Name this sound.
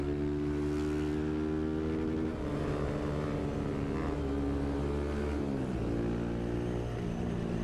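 motorcycle engine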